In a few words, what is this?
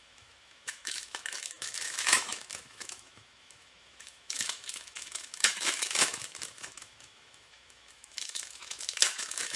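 card pack wrapper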